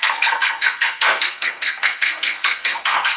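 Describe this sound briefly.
Eggs being beaten by hand in a porcelain bowl.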